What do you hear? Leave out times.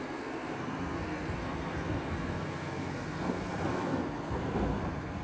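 Caterpillar 6015B hydraulic mining excavator working. Its diesel engine runs steadily under load as it swings a full bucket of coal and rock over a dump truck and spills it into the truck's bed.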